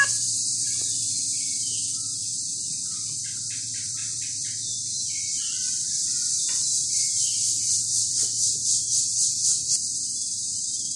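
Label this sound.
cat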